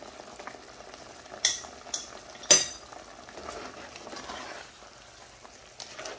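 A spoon stirring softened tomatoes in a metal karahi, clinking against the pan a few times, sharpest about three seconds in, over a soft, steady sizzle of the simmering tomatoes.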